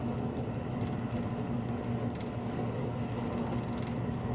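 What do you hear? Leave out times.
A JR Kyushu train running at speed, heard from inside the carriage: a steady rumble of wheels on track with a constant low hum.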